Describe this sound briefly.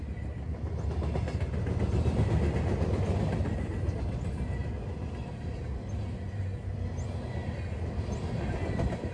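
Freight cars of a mixed freight train rolling past close by, steel wheels rumbling and clattering on the rails.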